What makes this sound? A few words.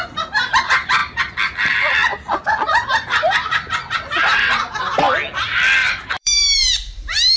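cat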